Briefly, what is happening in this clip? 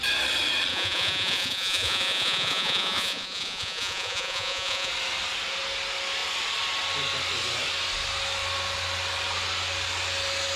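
Power cutting tool cutting out steel bolts from a truck's flatbed frame.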